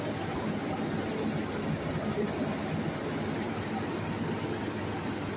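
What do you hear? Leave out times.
Rice mill running steadily while milling palay, a dense continuous machine noise over a steady low hum, with milled rice and bran pouring out.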